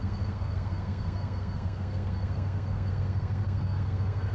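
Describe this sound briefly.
Cuyahoga Valley Scenic Railroad diesel locomotive 2348 running with a steady low engine hum as the passenger train moves slowly. A few brief noisy surges rise over it.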